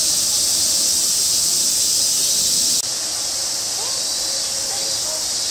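Steady high-pitched drone of insects, with a slight drop in level about halfway through.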